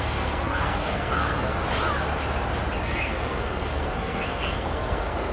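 Several birds calling: many short high chirps and a few lower, curving notes, over a steady low hum.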